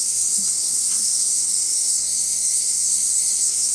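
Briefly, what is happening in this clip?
A chorus of cicadas buzzing, a continuous high-pitched drone that holds steady without a break.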